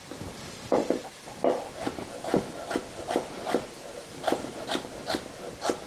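Chef's knife dicing carrot sticks on a wooden cutting board. The blade comes down through the carrot onto the wood in a run of sharp knocks, about two a second, starting about a second in.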